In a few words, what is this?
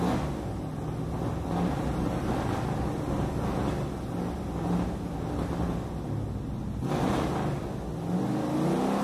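RC car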